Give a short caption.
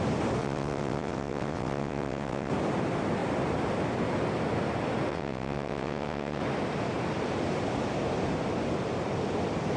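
Ocean surf breaking and washing up a sandy beach.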